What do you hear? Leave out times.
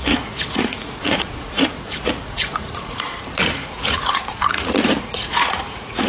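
Clear, hard ice being bitten and chewed close to the microphone.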